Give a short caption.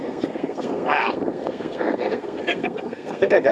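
Several people talking indistinctly over a steady background noise.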